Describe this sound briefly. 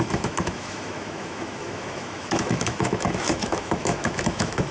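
Typing on an Acer laptop keyboard: irregular key clicks, some in quick runs and some single, with pauses between.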